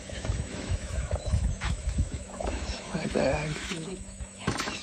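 African bull elephant at very close range, low irregular rumbling noises as it steps in and pushes its trunk into a camera backpack, with a couple of brief sharper rustles from the trunk at the bag.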